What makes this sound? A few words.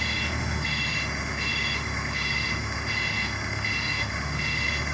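forklift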